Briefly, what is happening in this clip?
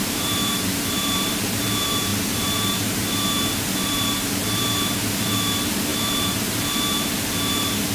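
Cockpit noise of a Piper PA-32 single-engine light aircraft in flight: the piston engine and propeller drone steadily, with a constant thin high-pitched whine over it.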